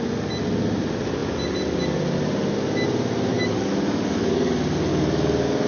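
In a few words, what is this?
treadmill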